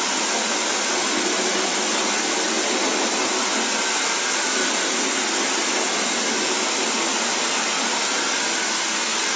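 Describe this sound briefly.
Handheld electric hair dryer running steadily, blowing air onto a wet silk-screen frame to dry the washed-out stencil.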